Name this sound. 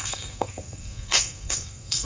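equipment handling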